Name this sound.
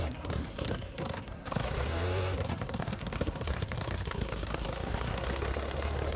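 aircraft engine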